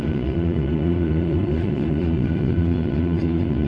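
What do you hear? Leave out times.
Steady engine noise of an airliner heard from inside the cabin, a constant rushing roar with a steady hum through it and a lower drone that fades in and out.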